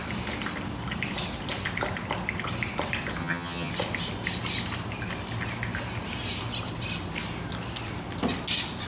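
A Parson Russell Terrier puppy lapping water from a bowl: a run of small, irregular wet clicks. A couple of louder clicks come near the end as it leaves the bowl.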